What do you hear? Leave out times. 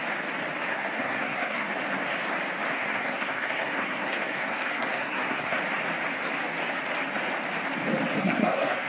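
A large audience applauding steadily after a speech.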